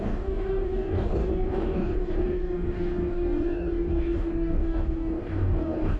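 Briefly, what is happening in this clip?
Metro train heard from inside the carriage, running through a tunnel.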